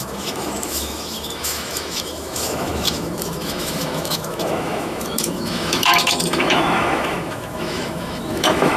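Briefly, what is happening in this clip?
A steel spanner clinking on a brass fitting as a threaded blank plug is screwed into a steam boiler.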